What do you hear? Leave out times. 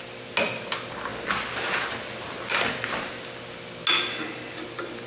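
A small metal engine cylinder block knocked and slid against a turned piston held in a lathe chuck as it is tried for fit: four light metal clicks with some scraping between them.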